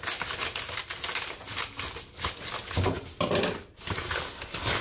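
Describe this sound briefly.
Plastic packaging crinkling and tearing as a package is cut and pulled open by hand, a dense run of crackles throughout.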